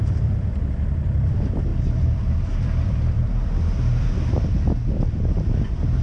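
Wind buffeting the microphone over the steady rush of water along the hull of a sailboat underway in choppy water, with a few brief knocks about four and a half seconds in.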